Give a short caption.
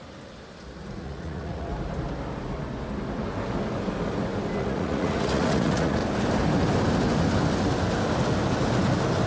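Automatic gantry car wash heard from inside a kei van's cab.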